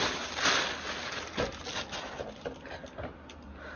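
Fabric of an oversized hooded blanket sweatshirt rustling and brushing close to the microphone as the wearer moves, loudest in the first second, then softer scattered rustles and small clicks.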